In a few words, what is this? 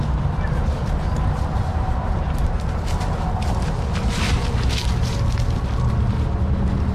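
dog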